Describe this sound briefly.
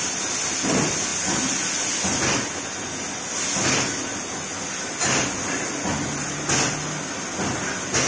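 Oxy-fuel cutting torch on a CNC profile cutting machine, hissing steadily.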